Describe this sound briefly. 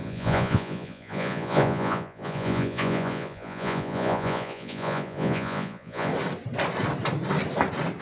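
A cow being milked by hand: jets of milk squirting from the teats into a white plastic bucket that already holds frothy milk.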